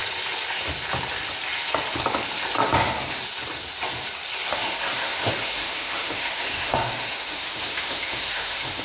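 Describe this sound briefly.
Food frying in hot oil in a pan: a steady, high sizzling hiss, broken by a few sharp clicks.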